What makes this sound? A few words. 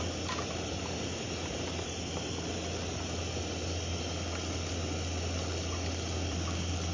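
hiss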